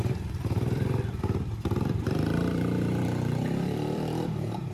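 Small motorcycle engine revving, then rising in pitch as the bike accelerates away.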